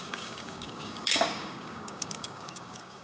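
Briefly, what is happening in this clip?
Scattered small metal clicks and taps of a screwdriver against the steel housing and anvil of an Ingersoll Rand Thunder Gun 1/2-inch air impact wrench being reassembled.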